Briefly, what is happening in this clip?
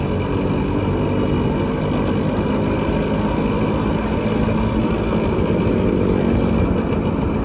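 Motorcycle engine running steadily under way, its pitch drifting slowly up and down, over a heavy low rumble of road noise.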